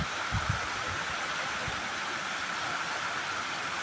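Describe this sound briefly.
Steady rush of flowing river water.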